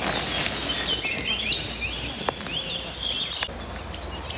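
Small birds singing: repeated short chirps and quick trills over a steady outdoor background noise, with two faint clicks near the middle.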